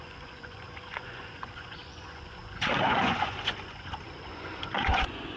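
A splashing rustle about halfway in as a freshly caught fish goes into a plastic bucket in a small aluminium boat, then a short sharp knock near the end.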